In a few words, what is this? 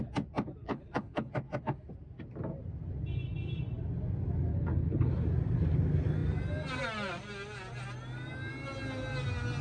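hammer, electric planer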